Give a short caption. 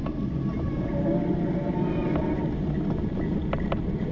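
Street traffic heard from a moving bicycle.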